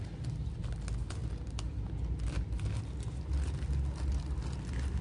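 Soft plastic wrapping being peeled and pulled open, crinkling with a run of small crackles, over a steady low background rumble.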